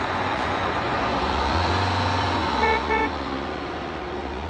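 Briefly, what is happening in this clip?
Bus engine running as the bus drives off.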